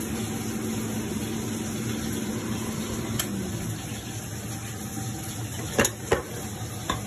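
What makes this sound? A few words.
frying food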